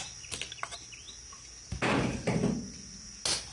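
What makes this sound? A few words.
stone saw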